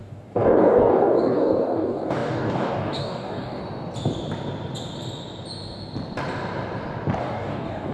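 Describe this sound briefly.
Real tennis ball struck by racquets and knocking off the walls and floor of an enclosed court, echoing, with short high squeaks between the hits.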